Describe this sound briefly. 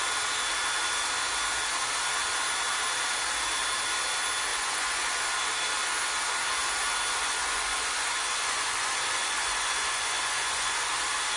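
Cordless power drill running steadily on low torque, twisting strands of plastic grocery-bag cord into rope.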